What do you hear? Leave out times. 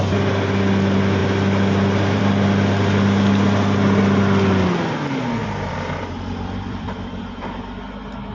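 Caterpillar D6R XL bulldozer's diesel engine running hard as the dozer pushes earth.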